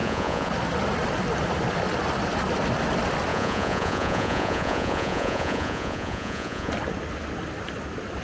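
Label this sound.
river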